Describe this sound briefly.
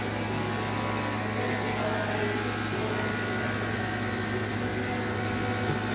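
Corded electric dog grooming clippers running with a steady low buzz as they trim a dog's coat.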